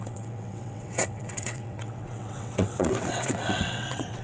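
A few sharp clicks and taps of small plastic craft containers being handled, with some rustling around three seconds in, over a low steady hum.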